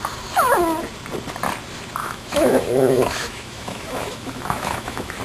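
Two pugs play-fighting over a plush toy: a short falling whine about half a second in, a wavering pitched growl around the middle, and light scuffling clicks.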